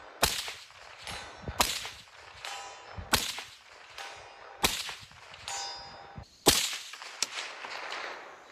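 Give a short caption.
A PSA 7.5-inch AR pistol in .300 Blackout firing about a dozen single shots.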